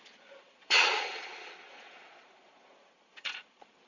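A sudden sharp burst about a second in, fading away over about two seconds: the sound for a crossbow bolt shot into a tyre and puncturing it.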